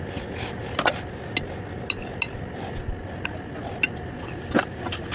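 Scattered light clicks and clinks of a metal utensil against a ceramic plate while food is plated. The two loudest, sharp ringing clinks come close together about two seconds in.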